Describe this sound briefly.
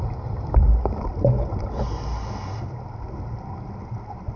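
Muffled underwater ambience heard through a camera's waterproof housing.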